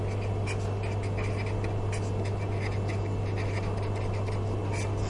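A marker pen writing on paper: a run of quick, short scratching strokes of handwriting.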